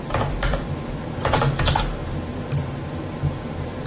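Computer keyboard typing, quick keystrokes in a few short bursts over a faint low steady hum.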